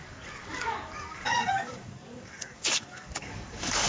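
A few faint clucks from a chicken in the background, then a short sharp rasp about three seconds in and a harsher rasping burst just at the end, from the insulating tape being pulled from its roll while the foam-board wing is taped.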